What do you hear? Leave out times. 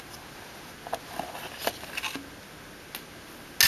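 Scattered sharp clicks and knocks of a glass tarantula enclosure's lid being handled and opened, some single, some in quick clusters of two or three.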